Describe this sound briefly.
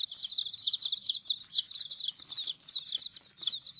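A crowd of baby chicken chicks peeping nonstop, many short, high, falling peeps overlapping without a break.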